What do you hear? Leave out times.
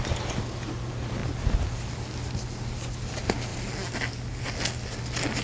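Nitrile exam gloves being pulled on and adjusted.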